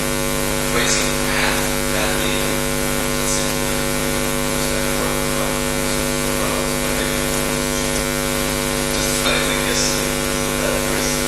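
Steady electrical mains hum made of several steady tones, with a few faint, soft rustles from the room.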